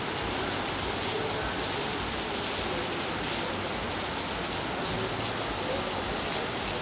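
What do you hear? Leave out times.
Heavy rain pouring down in a steady, unbroken hiss, mixed with the rush of floodwater.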